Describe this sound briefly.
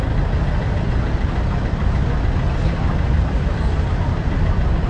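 Car engine and tyres on a wet road, a steady low rumble as the car creeps along in slow traffic.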